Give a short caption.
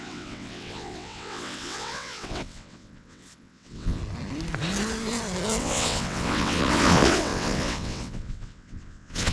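Road traffic: two motor vehicles go past close by one after the other, each a rushing pass with an engine note that rises and falls.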